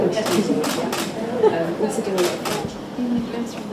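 Indistinct voices talking quietly in a room, with several short, sharp clicks scattered through.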